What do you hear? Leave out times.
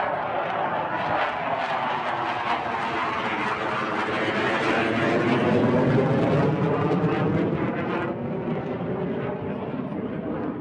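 Fighter jet flying overhead.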